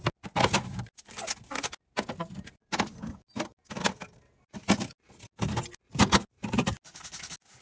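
A glass jar and aluminium drink cans being set down on a refrigerator's glass shelf: a quick series of short clinks, taps and knocks, broken off suddenly several times.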